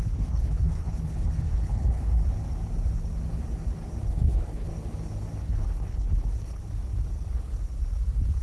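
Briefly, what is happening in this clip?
Blizzard wind blowing across open snowy ground and buffeting the microphone.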